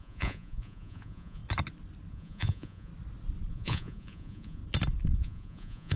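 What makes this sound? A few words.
hand tool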